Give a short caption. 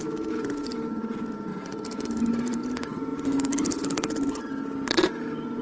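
Small metal tool tapping and scraping on an LED bulb's circuit board.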